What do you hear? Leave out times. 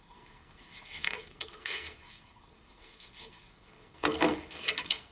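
Diagonal side cutters snipping through rusted wire binding on a wooden handle, with the wire being pulled and broken away.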